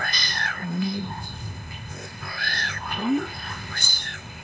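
Very young tabby kitten meowing three times, each a high call that rises and falls in pitch, the last the loudest. These are an abandoned kitten's cries for its missing mother.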